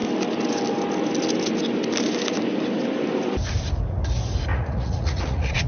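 Sandpaper rubbed back and forth over a stained wooden gunstock in repeated scratchy strokes, a light sanding to take the tackiness off the stain before a clear coat.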